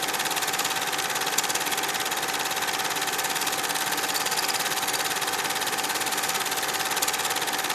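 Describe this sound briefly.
Super 8 film projector running: a steady mechanical whirring clatter with a constant tone over it.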